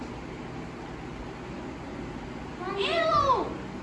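A single drawn-out, meow-like call that rises and then falls in pitch, lasting just under a second about three seconds in, over a low steady background.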